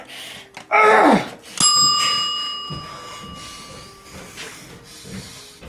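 A man's strained, breathy cry about half a second in, then a single bright chime struck once, ringing out in several clear tones that fade over about two seconds.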